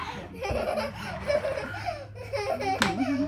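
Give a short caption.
A young child laughing in repeated bursts of giggles.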